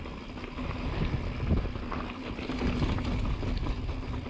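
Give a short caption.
Mountain bike riding down a rough, rocky ravine trail: continuous tyre and ground noise with many knocks and rattles from the bike over bumps.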